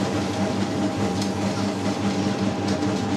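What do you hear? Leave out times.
Naswar grinding machine running steadily: a heavy pestle turns in a steel bowl of moist tobacco paste, a constant machine hum under a continuous grinding rattle.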